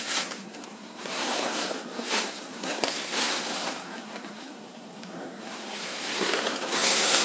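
Footsteps crunching and shuffling through dry fallen leaves, with brush rustling, heard as irregular surges of noise. The loudest surge comes near the end.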